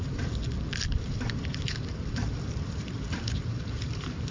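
Garlic cloves being peeled by hand: scattered faint papery crackles and ticks from the dry skin, over a low steady rumble.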